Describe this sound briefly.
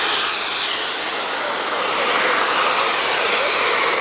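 Several radio-controlled model jets flying overhead, their jet engines making a steady, loud hissing whine whose pitch slowly rises and falls as they pass.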